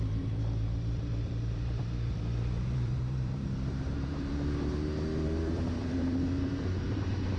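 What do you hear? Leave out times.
BMW touring motorcycle engine running under way.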